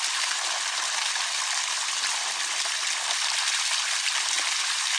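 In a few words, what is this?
water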